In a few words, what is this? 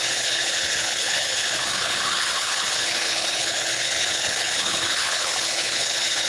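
orbital sander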